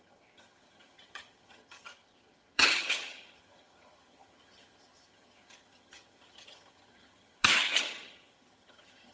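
Two .22 smallbore target rifle shots about five seconds apart. Each is a sharp crack that rings off briefly in the hall, with a few faint clicks in between.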